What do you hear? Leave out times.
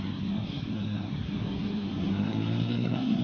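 Steady road traffic at a railway level crossing: motorcycles and cars passing.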